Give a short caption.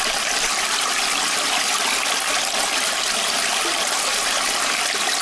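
Humidifier bubbling: a steady trickle of water with many small pops.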